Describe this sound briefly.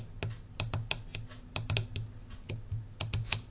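Pockettype miniature keyboard's microswitches clicking under slow, halting typing.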